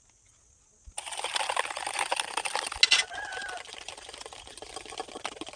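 Rapid clicking and rattling of a metal utensil beating egg whites, sugar and oil in a steel bowl, starting about half a second in after near silence. This is the hand-beating that makes the cake batter spongy.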